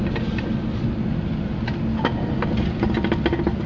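Steady low rumble of the truck's idling engine, under light clicks and crinkles of a plastic sheet being handled on a cast-metal tortilla press. One sharper click comes about two seconds in.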